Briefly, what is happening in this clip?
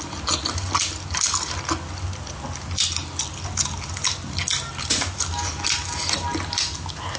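A person chewing food close to the microphone, with many irregular wet clicking and smacking mouth sounds over a faint steady low hum.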